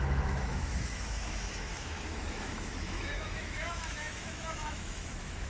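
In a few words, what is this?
bus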